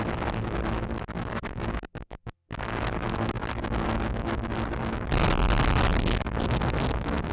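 Radio-controlled model plane's motor and propeller, with wind rushing over an onboard camera microphone in flight. The recording crackles, cuts out several times in a row at about two seconds in, and grows louder for about a second near the middle.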